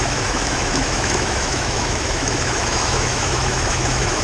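Steady rush of flowing creek water, an even hiss with no distinct events.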